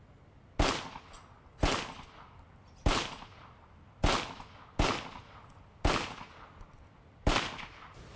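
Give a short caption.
Ruger Charger .22LR semi-automatic pistol firing single shots, each a sharp crack with a short echo trailing off. About twenty shots.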